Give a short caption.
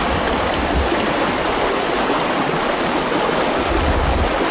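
Small mountain stream rushing over rocks and little cascades, a steady even rush of water.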